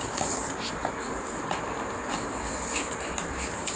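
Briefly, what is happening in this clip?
Small paperboard carton being handled and its flaps opened by hand.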